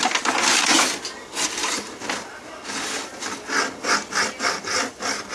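African grey parrot scraping and gnawing at cardboard inside a box: about a second of crackly scratching, then a regular rasping at about three strokes a second.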